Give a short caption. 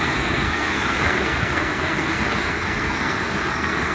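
Water running in a small roadside channel: a steady rushing with no breaks.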